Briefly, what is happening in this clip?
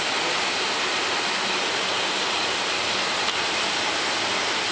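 Radial drill machine running: a loud, steady mechanical hiss.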